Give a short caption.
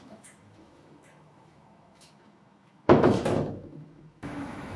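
Footsteps on a hard floor.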